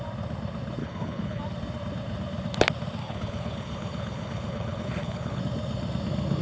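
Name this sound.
motorcycle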